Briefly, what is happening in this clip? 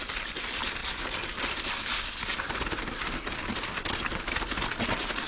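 Electric mountain bike ridden down rough, rocky singletrack, heard from a bike-mounted action camera: continuous wind rush on the microphone with the rattle and knocks of tyres, chain and suspension over rocks and roots.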